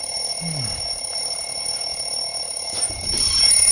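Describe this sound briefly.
Twin-bell alarm clock ringing steadily.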